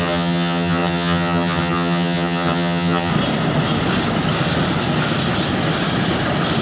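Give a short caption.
Freight train hauled by an electric locomotive passing close by at speed.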